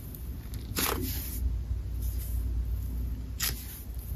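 Hands squeezing and pressing a soft DIY clay bear down into thick slime: a soft squish about a second in and a short sharper one just before the end.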